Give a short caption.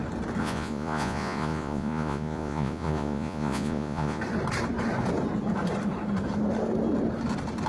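Mountain coaster sled rolling fast down its steel rail track: a steady rolling drone from the wheels, with rattling clicks and knocks all the way through.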